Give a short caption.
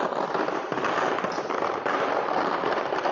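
Busy table-tennis training hall: a dense clatter of many ping-pong balls clicking off bats and tables, over a murmur of background voices.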